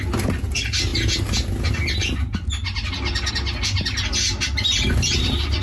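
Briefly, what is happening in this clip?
A mixed flock of aviary finches, Java sparrows among them, chirping and calling in many short high notes, with a few wing flutters, over a steady low hum.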